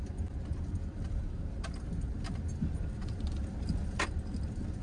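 Inside a pickup truck's cab crawling slowly over a bumpy rocky trail: a steady low rumble of engine and road, with the keys hanging in the steering column jingling and ticking against it now and then.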